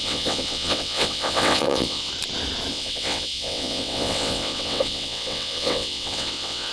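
Small clicks and rustles of a fishing lure and line being handled close by, with one sharp knock about one and a half seconds in, over a steady high-pitched insect drone.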